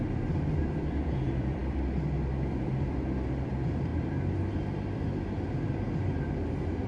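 Car engine idling, heard from inside the cabin while the car is stopped: a steady low hum.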